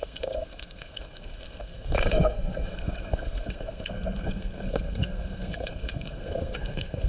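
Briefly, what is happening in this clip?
Underwater sound through a camera housing.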